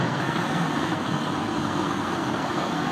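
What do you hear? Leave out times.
Heavy diesel engine running steadily as a mobile crane hoists a precast concrete beam off a flatbed trailer.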